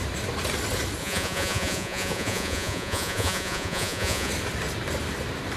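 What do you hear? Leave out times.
Freight train cars rolling past at steady speed.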